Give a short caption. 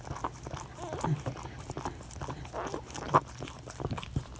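Pembroke Welsh Corgi mother licking her just-born puppy to clean and stimulate it: a continuous, irregular run of quiet wet licking and mouth-smacking clicks.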